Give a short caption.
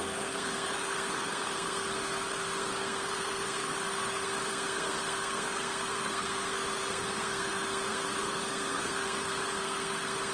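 Wood lathe running steadily with a constant hum, while a lathe knife cuts into a small spinning spindle.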